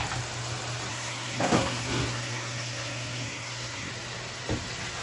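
Stainless steel pot of cooked linguine tipped into a colander in the sink, the pasta water pouring and draining, with a knock about one and a half seconds in and a short thump near the end, over a steady low hum.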